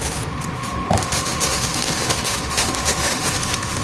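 Clear plastic packaging bags crinkling and rustling as a hand rummages through them in a cardboard box, with one sharper click about a second in.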